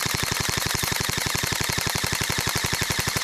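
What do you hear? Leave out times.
Electric airsoft gun (AEG) firing one long full-auto burst: the motor-driven gearbox cycling and BBs firing in a rapid, even rattle that starts abruptly.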